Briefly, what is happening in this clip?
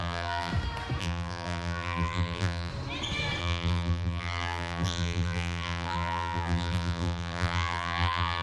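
Indoor volleyball rally in a large gym: the ball being struck and players' feet hitting the court, with repeated knocks, under girls' voices calling out across the court and echoing in the hall.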